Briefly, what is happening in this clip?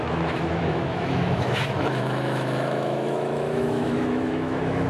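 Several Whelen NASCAR Euro Series stock cars racing past, their V8 engines rising and falling in pitch as they brake, shift and accelerate through a corner.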